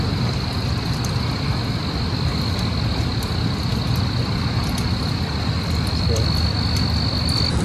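Crickets trilling steadily at night, one continuous high tone over a faint low hiss, cutting off suddenly near the end.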